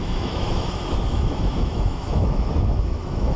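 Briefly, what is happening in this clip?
Wind buffeting the microphone: a loud, unsteady, low rushing noise with no clear pitch or rhythm.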